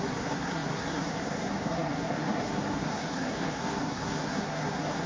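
A loud, steady machine-like hum under a constant hiss, starting abruptly and holding unchanged throughout.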